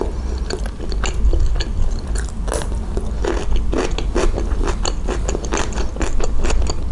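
Close-miked crunching and chewing of a small pickled gherkin, a steady run of crisp, wet crunches.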